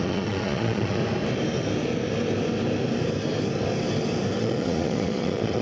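Handheld gas blowtorch on a blue gas cartridge burning steadily and loudly as it heats copper pipe joints for soldering; the sound stops abruptly near the end.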